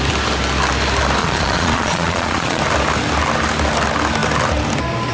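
HO-scale model Shinkansen train running past on the track: a rapid, dense clatter of its wheels on the rails, loudest from about half a second in, that stops suddenly about four and a half seconds in.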